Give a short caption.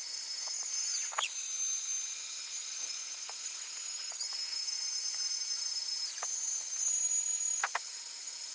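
High-pitched whine of a desktop CNC router's spindle, a compact trim router, running a round-over bit along the edge of a pine board.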